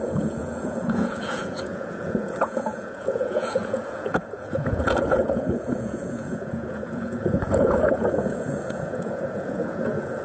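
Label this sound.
underwater ambience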